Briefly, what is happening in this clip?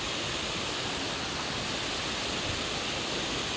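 Mountain stream running.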